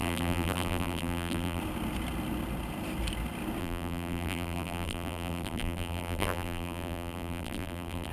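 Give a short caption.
Wind rushing over the microphone of a bicycle-mounted camera during a fast ride, a steady low rumbling noise that slowly gets quieter, with a few faint clicks.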